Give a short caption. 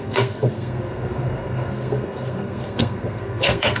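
Kitchen knife cutting through kabocha squash and striking a wooden cutting board: sharp knocks in three small groups, seven in all. A low steady hum runs underneath.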